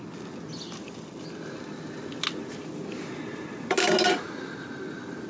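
Handling noises at a small steam boiler's firebox while a firelighter is set to be lit: a light click about two and a half seconds in, then a louder short clatter around four seconds, over a low steady background noise.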